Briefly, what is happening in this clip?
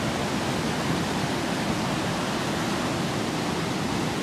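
Floodwater rushing through rapids: a steady roar of whitewater, even in level throughout. The river is over its banks and running among the trees.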